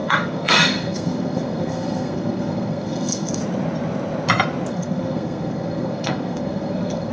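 Cooking oil heating in a black wok on a gas burner: a few sharp ticks and pops from the hot pan and oil, the loudest about half a second in with a short ring, over a faint steady background.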